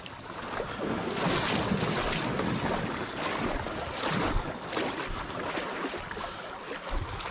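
Kayak paddle strokes splashing in a river, with water rushing along the hull and wind on the microphone; the splashes come in a quick, regular run through the middle of the stretch.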